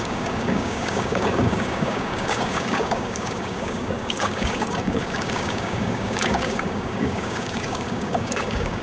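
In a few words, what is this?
wind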